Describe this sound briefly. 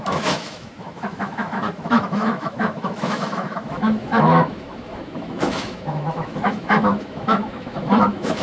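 Farm poultry calling, with harsh, irregular quacking calls throughout.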